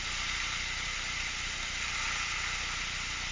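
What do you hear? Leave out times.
Two marinated steaks sizzling steadily as they sear on the ribbed side of a hot cast iron griddle pan.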